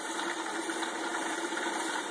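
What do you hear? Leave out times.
Home-made ball mill with a star roller attachment running: steady motor hum and the rattle of the turning drums.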